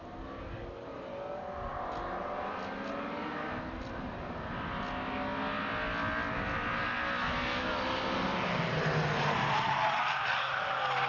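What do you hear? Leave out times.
Several historic racing cars, mostly classic Minis with their small four-cylinder engines, running hard together through a corner, their pitches rising and falling as they accelerate and change gear.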